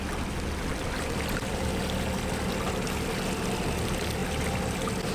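Suzuki 300 V6 four-stroke outboard running steadily at slow speed, a low hum under the rush and splash of water along the hull.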